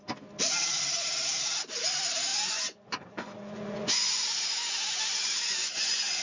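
Pneumatic 90-degree angle grinder with a 60-grit Roloc disc grinding down MIG weld tacks on steel exhaust tubing. It runs in bursts, cutting off briefly twice and then running steadily, with a hissing air sound and a whine that wavers under load.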